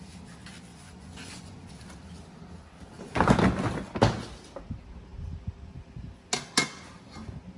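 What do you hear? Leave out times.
Scattered knocks and clatter over a low steady hum.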